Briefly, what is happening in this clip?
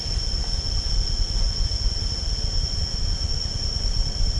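Outdoor ambience of a steady, high-pitched insect drone held throughout over an uneven low rumble.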